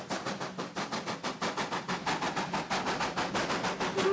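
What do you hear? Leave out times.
Steam locomotive working hard while hauling a passenger train, its exhaust chuffing in a rapid, even beat.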